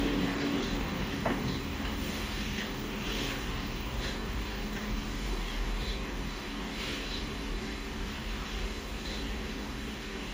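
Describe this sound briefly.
Office copier humming steadily and quietly while its touch panel is operated.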